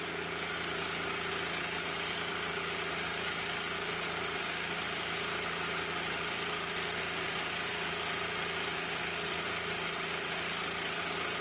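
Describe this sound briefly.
Milling machine running.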